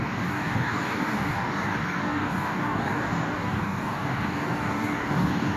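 Steady road traffic on a busy multi-lane road: a continuous rush of tyres and engines, with a steady low hum joining about three and a half seconds in.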